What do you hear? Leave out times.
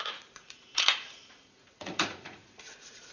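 A squeeze tube of hand cream being pressed out into a palm: a few short, noisy spurts.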